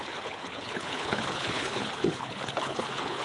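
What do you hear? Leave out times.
River current rushing and splashing along the side of a boat, with a few sharper splashes as a hooked steelhead thrashes at the surface alongside.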